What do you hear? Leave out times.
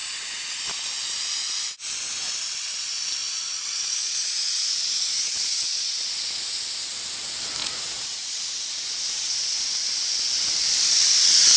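Propane burner of an ice resurfacer hissing steadily as it melts the rink surface.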